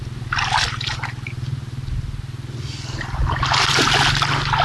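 Feet wading through shallow muddy water, splashing: one short splash about a second in, then a longer run of splashing strides near the end.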